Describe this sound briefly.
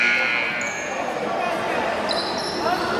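Gym crowd and players shouting during a basketball game, with a ball dribbling on the hardwood floor.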